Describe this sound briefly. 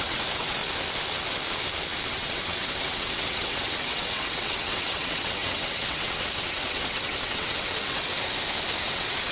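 Lego Technic electric motors and plastic gears whirring steadily with a fast, fine ticking as they tilt a platform back and forth.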